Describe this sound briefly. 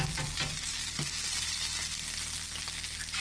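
Ribeye steaks frying on a hot flat-top griddle.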